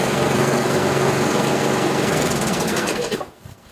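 Mountfield SP53 self-propelled lawnmower's petrol engine running steadily on its first run after standing unused for three years. About two-thirds of the way through it winds down and stops.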